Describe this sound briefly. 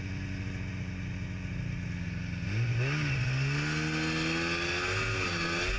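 Snowmobile's two-stroke engine, heard from the riding sled.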